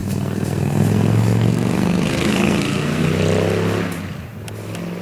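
Engine hum of a passing motor vehicle, growing louder about a second in and fading away after about four seconds.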